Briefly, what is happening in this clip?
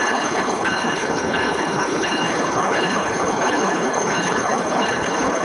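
CSX freight locomotives, road slug 2360 leading, rolling slowly through a curve onto an industrial spur, their wheel flanges squealing in several steady high tones against the rail.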